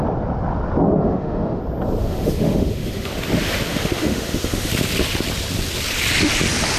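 Wind buffeting the microphone as a tube rider slides down a water slide, with rushing water under the tube. From about one and a half seconds in, a loud hiss of water spraying over the slide's wet surface joins in.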